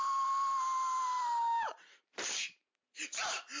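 A person screams one long, high, steady note for nearly two seconds, cut off with a slight drop in pitch. A sharp breathy gasp follows, then more gasping breaths as speech begins near the end.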